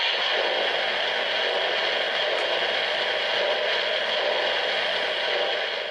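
A steady rushing hiss with no tone or beat, dropping a little about half a second in and fading out over the last second.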